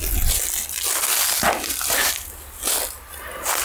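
Dry leaf litter and twigs crunching and rustling underfoot in several short, irregular bouts, with one sharp click about three seconds in.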